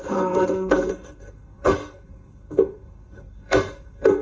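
Knife point stabbing holes through the bottom of a thin disposable plastic container: four sharp plastic clicks at uneven intervals, the second fainter, each with a brief ring.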